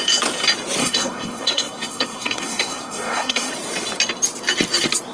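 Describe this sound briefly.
A 20-centimetre hand soil auger being twisted down into garden soil: the steel bucket scrapes and grinds through gritty earth.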